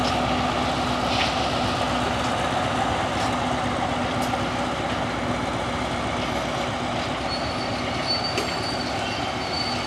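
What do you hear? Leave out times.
Loaded stone hopper wagons rolling slowly along the track, with thin high wheel squeal over a steady rumble and the low drone of the Alsthom diesel locomotive's MTU engine.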